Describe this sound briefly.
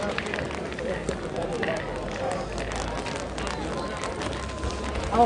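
People talking in the background.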